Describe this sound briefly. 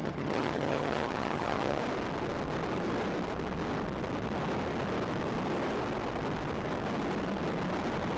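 Freefall wind rushing over a body-mounted camera's microphone: a loud, steady rush of wind noise.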